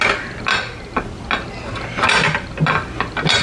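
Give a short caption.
Black wrought-iron frame of a tiered serving stand clinking and knocking as it is handled and fitted around a ceramic serving tray on a countertop.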